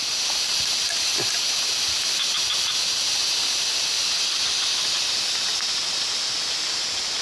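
Newly lit kindling burning under wet wood with a steady hiss, and a quick run of small crackles about two and a half seconds in.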